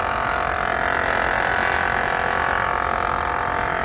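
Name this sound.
wood planer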